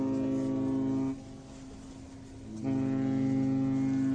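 Cruise liner's horn sounding long blasts: a loud, steady, deep note with overtones. One blast ends about a second in, and after a short gap a second long blast begins and carries on.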